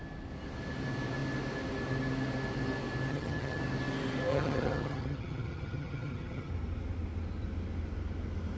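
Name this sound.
train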